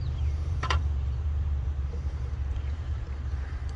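Wind rumbling on the microphone outdoors, a steady low rumble, with a single light click about a second in.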